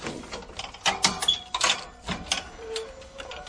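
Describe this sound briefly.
Rear door of a Case TV450 compact track loader being unlatched and swung open.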